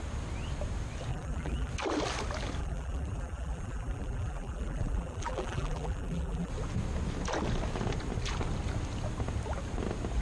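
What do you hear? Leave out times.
A canoe being paddled: irregular splashes of the paddle in the water and knocks against the hull, over a low steady rumble.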